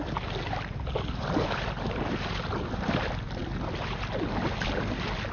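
Wind on the microphone, a steady low rumble, with small waves lapping and splashing in the shallows.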